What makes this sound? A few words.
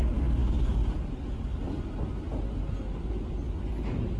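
bus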